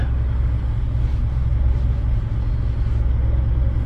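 Steady low hum inside a stationary car's cabin.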